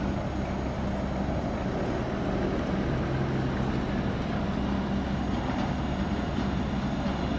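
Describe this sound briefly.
Low-floor electric tram approaching slowly along its track, heard as a steady low hum over street noise.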